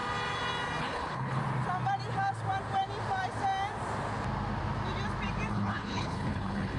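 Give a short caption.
Busy street traffic with a bus engine running low and steady.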